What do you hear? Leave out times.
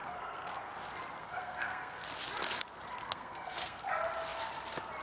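Hounds baying in the distance as they run deer.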